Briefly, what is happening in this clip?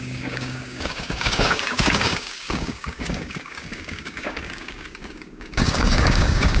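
Trek Slash mountain bike riding down a rough dirt trail: tyres rolling over the ground with rattling and clattering from the bike, and wind noise on the mic.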